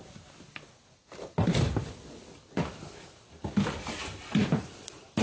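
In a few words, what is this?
footsteps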